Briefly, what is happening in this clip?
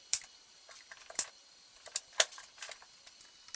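Hard plastic parts of a BMW E30 heater/air-con housing clicking and knocking as they are handled and fitted together.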